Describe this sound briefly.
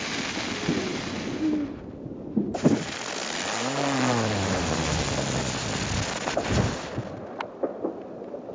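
Small novelty firecrackers spraying sparks on the snow, giving two long hissing bursts separated by a short pause.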